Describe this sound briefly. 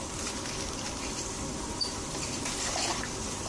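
Thick ambula khata (sour mango chutney) simmering and sizzling in a large iron wok, with scattered sharp clicks and knocks from time to time, as of the long metal ladle scraping and striking the pan.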